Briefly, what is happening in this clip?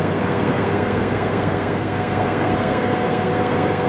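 John Deere 7800 tractor's six-cylinder diesel engine running steadily, heard from inside the cab, with a constant hum of engine tones over a hiss.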